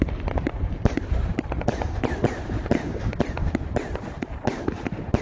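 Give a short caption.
Argento Pyroshow 2000 Hermes firework compound cake, 20 mm calibre, firing continuously.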